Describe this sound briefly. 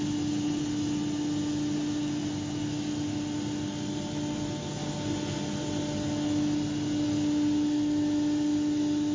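Belt-driven impact pulverizer (hammer mill) running steadily while grinding turmeric: a constant hum with one strong steady tone over a rushing hiss of air through the mill and cyclone.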